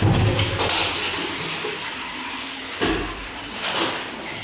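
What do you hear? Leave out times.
Toilet stall doors being opened and shut: a series of knocks and thuds.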